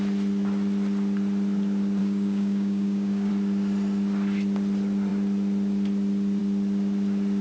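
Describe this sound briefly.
Steady electrical hum from the floodlights' magnetic high pressure sodium ballasts as the two discharge lamps warm up. It is a deep drone with a few overtones above it, and a few faint clicks come through during it.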